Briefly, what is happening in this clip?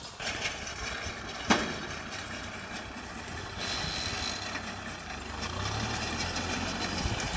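Kubota tractor's diesel engine running steadily as it pulls and drives a small round baler through rice straw.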